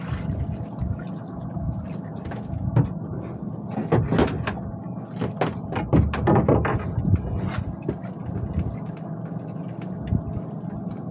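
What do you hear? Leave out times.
Sea water sloshing and lapping against a small wooden outrigger boat's hull while a fisherman hauls a gill net aboard by hand.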